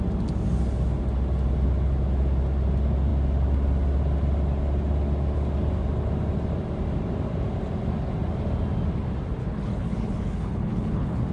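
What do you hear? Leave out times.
Car driving on the road: a steady low rumble of engine and tyres that swells slightly at times.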